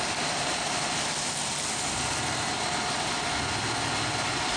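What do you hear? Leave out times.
Diesel engine of a Seagrave fire engine running as the rig pulls out and drives off, amid steady city street traffic.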